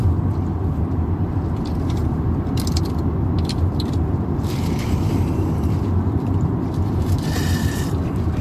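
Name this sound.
paper bag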